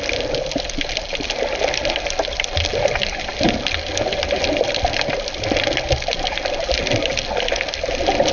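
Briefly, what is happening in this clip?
Sea water sloshing and gurgling around a snorkeler's camera, with scattered sharp clicks throughout.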